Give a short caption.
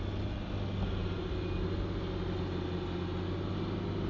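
Heavy diesel engines of a tracked excavator and a crawler dozer running hard as the dozer pulls the stuck excavator on a tow strap.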